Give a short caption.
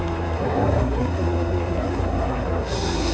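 Fishing boat's engine running steadily as a low hum under water and wind noise.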